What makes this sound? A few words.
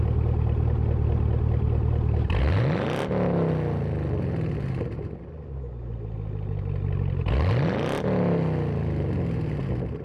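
car exhaust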